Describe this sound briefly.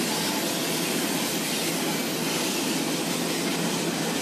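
Double-stack container freight train rolling past on a curve: the steady rumble and clatter of its wheels on the rails, with a faint high wheel squeal now and then.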